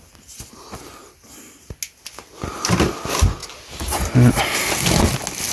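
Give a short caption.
Rummaging by hand through clutter: rustling and crinkling of bags and fabric.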